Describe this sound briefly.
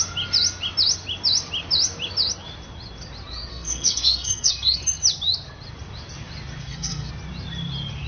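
Cinereous tit (glatik batu) singing: six bursts of rapid, high, down-slurred whistled notes, each phrase repeating one note several times in quick succession.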